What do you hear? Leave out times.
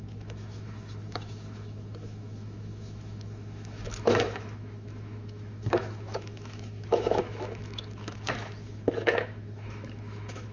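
Handling noises as a toaster's power cord is unwound and the toaster and its packing are moved about on a stone countertop: scattered clicks and knocks.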